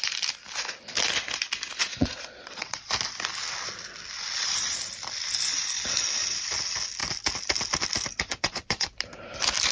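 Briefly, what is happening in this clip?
Small plastic bags being handled, crinkling and tearing, with scattered light clicks and taps.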